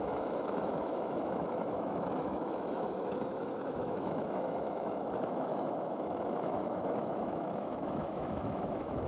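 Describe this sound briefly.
Skateboard wheels rolling on rough, cracked asphalt down a hill: a loud, continuous rolling rumble, with a few knocks as the wheels cross cracks.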